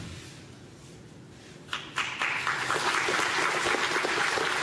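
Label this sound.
mat thuds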